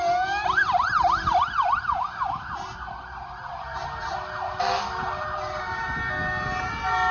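Fire vehicle sirens passing in a convoy: a slow falling wail switches about half a second in to a fast yelp of about three sweeps a second, which fades away, and steadier siren tones build again near the end as the next fire vehicle comes by.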